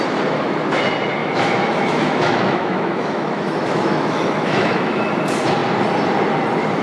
Kuźnia Polska, ul. Górecka, Skoczów, Pogórze, Poland - Heavy Metal Forge Factory
Souds of Forge Factory arond and inside. Recordded on iPhone 5.